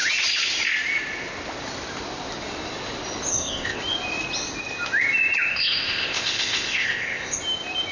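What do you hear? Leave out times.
Dawn chorus field recording from a forest in Sulawesi: birds singing.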